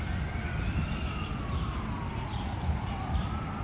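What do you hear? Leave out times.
Emergency vehicle siren wailing.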